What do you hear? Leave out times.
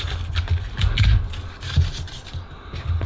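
Old duct tape being peeled and ripped off a machete handle in short tearing pulls.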